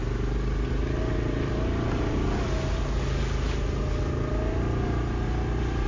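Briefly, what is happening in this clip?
Yamaha Kodiak ATV's single-cylinder four-stroke engine running under way, its pitch rising and falling as the throttle changes.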